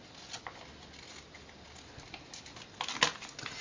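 Scissors cutting the binder-hole strip off a thin clear plastic sheet protector: faint snips and crackles of the plastic, louder about three seconds in as the cut finishes.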